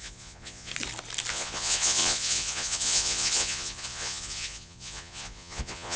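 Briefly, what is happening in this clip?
A cardboard box of trading-card packs being torn open by hand: irregular crinkling and tearing.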